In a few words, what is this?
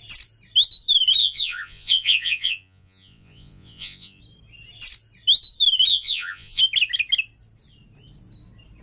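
magpie-robin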